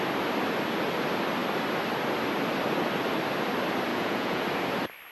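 Loud steady static hiss from a handheld FM radio with open squelch, no voice on the ISS repeater channel, cutting off suddenly about four and a half seconds in.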